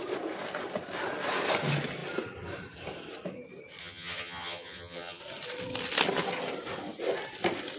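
Honeycomb kraft paper packing wrap crinkling and rustling as it is pulled from a cardboard shipping box and handled, with many small crackles.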